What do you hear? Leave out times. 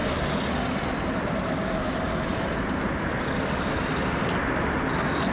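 Road traffic noise at a railway level crossing while the barrier booms lift.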